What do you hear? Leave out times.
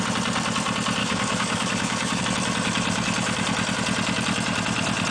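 1982 Suzuki GSX250's parallel-twin four-stroke engine idling steadily.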